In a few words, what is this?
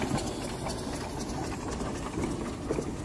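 steam locomotive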